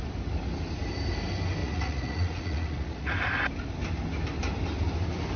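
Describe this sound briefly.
Steady low vehicle rumble.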